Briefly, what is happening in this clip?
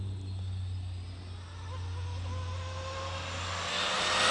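ARRMA 1/7-scale electric RC speed-run car on an 8S flat-out pass: the motor's whine climbs in pitch and loudness as it approaches.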